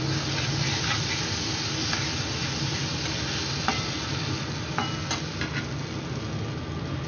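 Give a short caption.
Tomato, potato and spice masala frying in a metal kadai with a steady sizzle, stirred and scraped with a steel spatula that clinks against the pan a few times.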